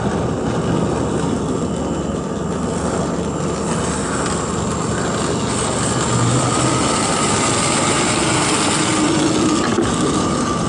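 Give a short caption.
HO-scale brass model steam locomotive, a Tenshodo JGR Neilson D9 4-4-0, running on the track: the steady whine of its small motor and gearing with a light rattle of wheels on rail.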